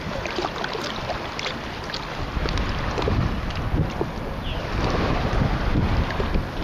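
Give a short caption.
Shallow seawater sloshing and splashing around a sand scoop being worked in the water, with wind on the microphone and a few light knocks.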